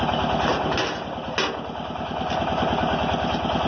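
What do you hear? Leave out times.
Engine running steadily at an even speed.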